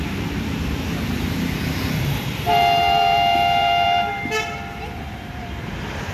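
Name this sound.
train horn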